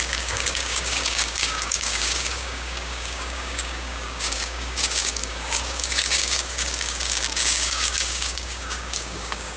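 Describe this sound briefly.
Dry sticks and twigs being handled and stacked on leaf-strewn ground, with scattered snaps, clicks and knocks of wood on wood.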